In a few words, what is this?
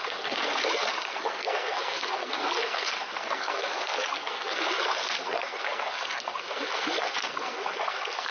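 kayak paddling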